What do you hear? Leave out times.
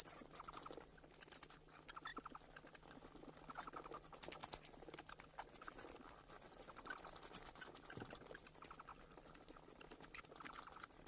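Bats chattering.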